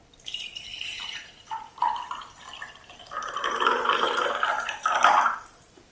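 Coffee pouring from a glass French press into a ceramic mug. The stream starts about half a second in, runs fullest in the middle, then thins to drips and stops near the end.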